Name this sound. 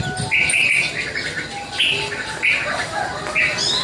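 bird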